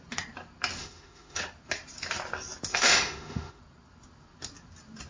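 A small packet of flan powder being handled and torn open by hand: scattered crinkles and rips, with one louder tear about three seconds in.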